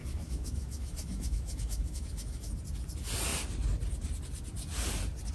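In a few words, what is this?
petting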